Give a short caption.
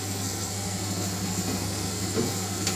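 Dal in an aluminium pan heating on a gas stove over a steady kitchen hum, with a few sharp clinks of a metal spoon against the pan.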